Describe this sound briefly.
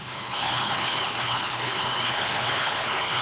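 Cordless drill driving lag screws into a wooden deck post.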